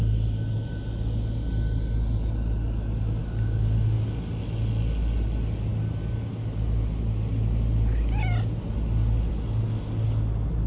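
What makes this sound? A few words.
cat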